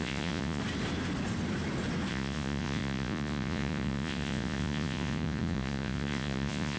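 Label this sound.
freight train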